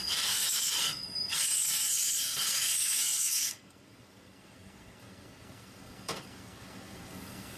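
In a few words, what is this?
power drill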